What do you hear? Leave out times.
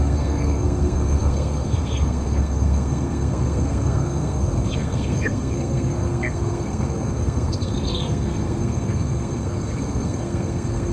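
Insects, crickets by their sound, droning steadily on two continuous high tones at a faint level.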